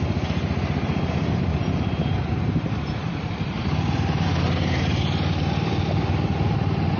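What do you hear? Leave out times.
Steady running noise of a moving motor vehicle.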